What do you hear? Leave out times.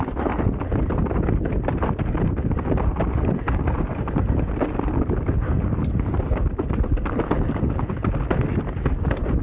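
Enduro mountain bike riding down a snowy trail: a steady rush of tyre and wind noise on the microphone, with constant small knocks and rattles from the bike.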